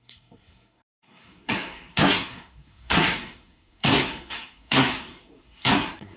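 A small dog hopping on its hind legs on a wooden floor, its paws thumping down six times, about one landing a second.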